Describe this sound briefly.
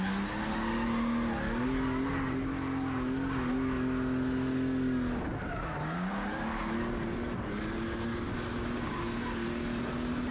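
Ford Falcon drift car's engine revving hard and held at high revs while its tyres squeal through a drift.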